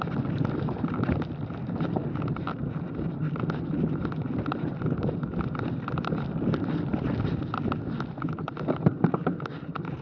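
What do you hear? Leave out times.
Mountain bike ridden over a dirt trail covered in dry fallen leaves: steady tyre and wind noise on the camera microphone.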